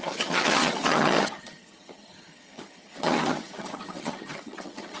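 Thin plastic carrier bag crinkling and rustling as cats pounce on it and scrabble inside it: a loud burst of rustling lasting about a second and a half just after the start, a second shorter burst about three seconds in, then lighter scattered crackles.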